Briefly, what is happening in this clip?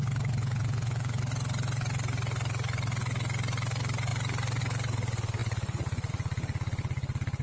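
Motorboat engine running steadily under way while towing an inflatable tube, with wind and water rushing.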